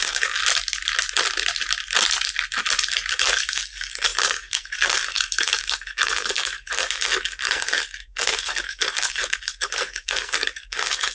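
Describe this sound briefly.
Close, continuous crinkling of paper instruction sheets and a small clear plastic parts bag being handled: a rapid run of small crackles with only brief pauses.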